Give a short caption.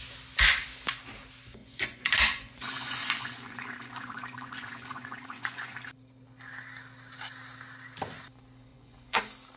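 Nickel-plated neodymium rod magnets snapping and clacking together, a string of sharp metallic clicks at irregular intervals, over a faint steady low hum.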